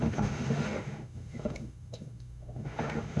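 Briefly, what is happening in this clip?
Wooden spoon stirring fermenting tej, honey wine with gesho twigs, in a bucket.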